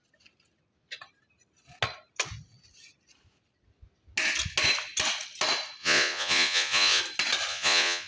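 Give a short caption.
Irregular clinks and taps of flat stone pieces and masonry tools being handled and set into mortar.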